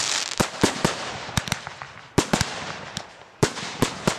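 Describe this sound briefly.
Fireworks display: many sharp bangs of aerial shells and firecrackers over a crackling hiss.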